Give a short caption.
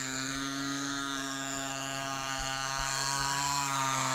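Radio-controlled model autogyro's motor and propeller running at a steady pitch during low passes.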